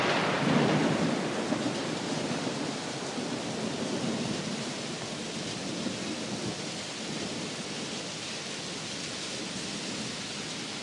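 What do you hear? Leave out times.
Steady hiss of rain and road noise with a low, muffled rumble.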